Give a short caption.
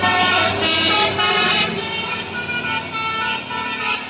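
A bus's basuri horn, a set of roof-mounted trumpet horns, playing a quick tune of stepped notes.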